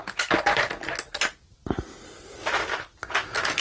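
Stacks of heavy poker-chip game tokens clicking and clattering in a clear plastic tray as it is lifted and set down, with light knocks of the tray against the box insert. The clicks come in a quick run at first and again near the end.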